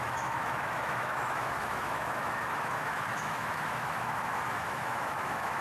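Steady outdoor ambience: an even background hiss with a low hum underneath and a few faint, short high chirps.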